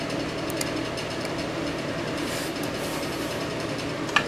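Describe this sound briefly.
Steady low mechanical hum, with a few light ticks and taps from soldering work on a circuit board.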